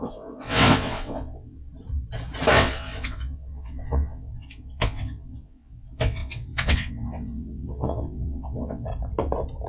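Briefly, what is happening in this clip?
Unboxing handling noise from a sealed trading-card box. Plastic wrap is cut and peeled off the cardboard box, and a metal tin is lifted out and handled, giving irregular rustling and clicks with a few sharp knocks.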